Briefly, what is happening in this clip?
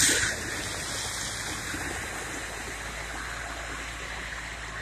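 Tractor clearing snow with a snow blower.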